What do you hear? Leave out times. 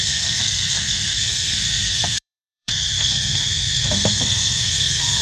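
Steady, high-pitched chorus of insects, with a few faint ticks.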